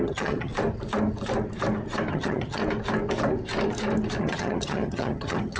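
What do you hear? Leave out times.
Threaded headset top cap being spun by hand down the steel threads of a tricycle's fork steerer tube.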